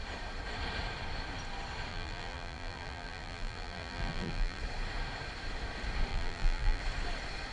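Steady rush of river rapids as an inflatable raft runs through whitewater, with an uneven low rumble of wind on the microphone.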